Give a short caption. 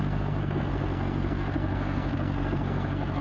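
Landini Trekker 85 crawler tractor's Perkins diesel engine running steadily while pulling a field roller, its pitch shifting slightly a couple of times.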